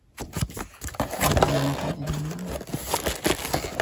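Cardboard box packaging being handled and opened: rustling, scraping and light knocks of cardboard flaps and inserts, starting about half a second in.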